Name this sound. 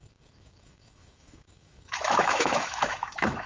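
water splash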